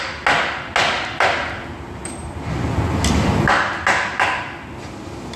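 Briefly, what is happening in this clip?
Hammer blows on the cast housing of a three-phase electric motor, each strike ringing briefly.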